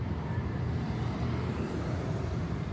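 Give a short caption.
Steady city road traffic.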